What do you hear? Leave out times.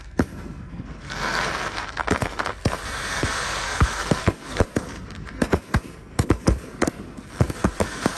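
Aerial fireworks going off in quick succession: many sharp bangs and pops from launches and shell breaks.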